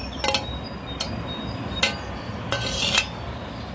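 A stainless steel plate clinking and scraping against the rim of a steel mixing bowl as chopped apple is tipped in: a handful of sharp metallic clinks with brief ringing, the longest scrape near the end.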